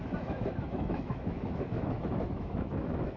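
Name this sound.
train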